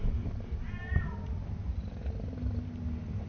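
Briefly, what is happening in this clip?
Mother cat purring steadily while newborn kittens nurse against her.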